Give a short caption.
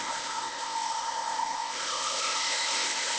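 Xiaomi Soocas H3 hair dryer running, a steady rush of air with a high motor whine.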